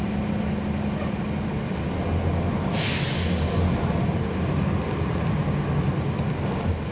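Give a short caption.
Cabin sound of a 2011 NABI 40-SFW transit bus with its Cummins ISL9 diesel engine running in a steady drone.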